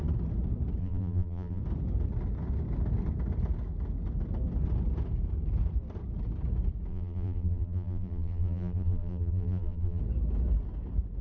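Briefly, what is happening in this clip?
Cabin noise of an Airbus A319 landing and rolling out on the runway: a steady, loud rumble of engines and wheels.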